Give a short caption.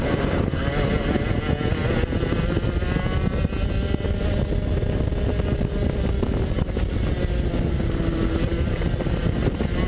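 A 125cc two-stroke TAG kart engine under racing load. Its pitch climbs steeply as it accelerates out of corners and drops as the driver lifts for the next one, several times over.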